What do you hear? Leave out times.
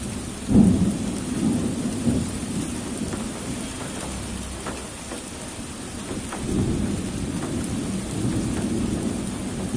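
Heavy thunderstorm: steady downpour of rain with repeated rolling thunder.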